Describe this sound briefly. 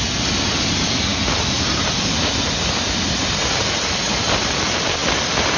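Plasma cutting torch hissing steadily as its arc cuts a bevel around a metal dome.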